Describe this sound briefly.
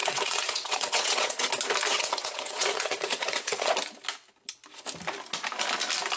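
Clear plastic packaging crinkling and crackling as it is handled: a thin blister tray and a plastic bag being worked off an action figure.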